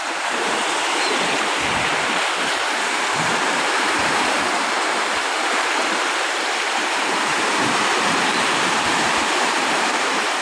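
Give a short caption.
Small waves breaking and washing over a pebble shore: a steady rush of surf that swells and eases gently.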